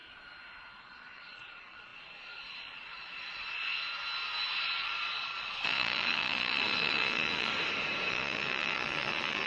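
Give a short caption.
Lockheed Martin F-22 Raptor's twin turbofan jet engines.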